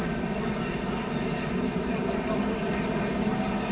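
Steady drone of a field of NASCAR stock-car V8 engines running at speed, heard through the TV broadcast's track audio, with no crash impacts standing out.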